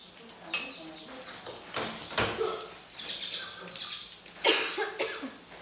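A girl coughing a few times into the apron held over her mouth, in short sudden bursts.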